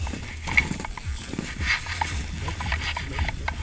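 Boots and skis crunching irregularly across snow during a tandem paraglider's takeoff run, over a steady low rumble of wind on the microphone.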